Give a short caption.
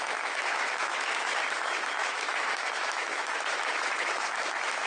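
Audience applauding steadily, with a few high whistles rising above the clapping in the first two-thirds.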